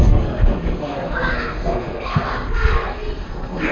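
Distant shouts of footballers calling to each other across an outdoor pitch during a set piece, with low rumbling thumps in the first second.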